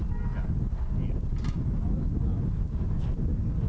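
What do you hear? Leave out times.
Wind buffeting an outdoor microphone as a steady low rumble, with scattered light knocks and faint voices in the background.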